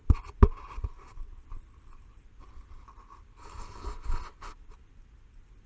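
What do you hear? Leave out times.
Kittens bumping and scraping against the camera: a few sharp knocks on the housing.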